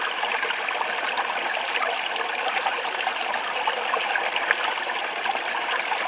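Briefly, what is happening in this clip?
Small stream running over a low rock step into a shallow pool, its edges crusted with ice: a steady rush of splashing and trickling water.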